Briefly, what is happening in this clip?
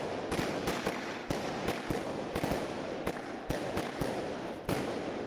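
Box-fired multi-shot fireworks (cakes) shooting shells into the sky, each shot a sharp bang with a fading echo.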